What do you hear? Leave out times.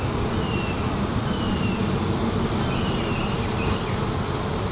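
Steady buzzing hum of honeybees on the exposed frames of an open Langstroth hive.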